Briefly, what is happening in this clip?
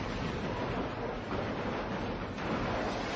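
Loud, dense roar of a fiery explosion and burning fireball.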